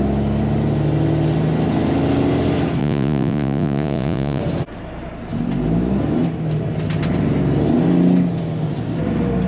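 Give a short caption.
Kenworth T800 diesel truck engine heard from inside the cab while driving, pulling up through the gears: the engine note climbs and drops again and again as the driver shifts.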